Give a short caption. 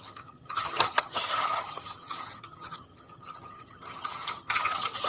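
Light scraping and a few sharp clicks of a spoon and container being handled while baking soda is scooped out.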